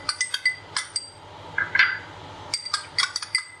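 A small glass bowl clinking against the rim of a mixing bowl as baking powder is tipped out of it into flour. There are two clusters of quick, light clinks, one in the first second and another about three seconds in.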